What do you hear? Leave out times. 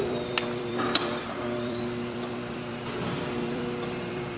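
Electric drive motor and gearbox of variable-speed power tank turning rolls running: a steady hum with a thin high whine, with a few sharp clicks.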